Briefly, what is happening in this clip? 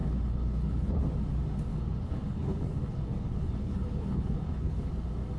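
Tokaido Shinkansen Nozomi train running, heard inside the passenger cabin: a steady low rumble.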